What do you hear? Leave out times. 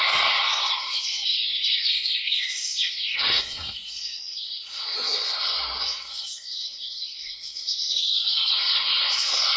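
Dense outdoor chorus of birds chirping and insects calling.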